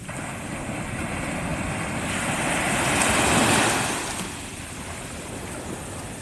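Sea waves breaking on a sandy beach: the wash builds from about half a second in, peaks a little past the middle, then fades back to a low steady surf.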